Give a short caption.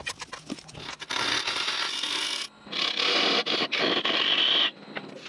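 A turning gouge cutting a spinning wood blank on a wood lathe.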